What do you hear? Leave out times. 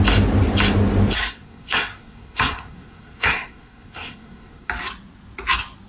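Kitchen knife chopping fresh ginger finely on a wooden cutting board.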